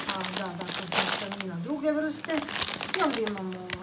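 Plastic food packets crinkling as they are handled and picked up, loudest about a second in, with talking over it.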